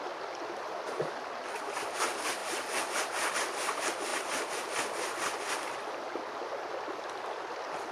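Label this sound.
classifier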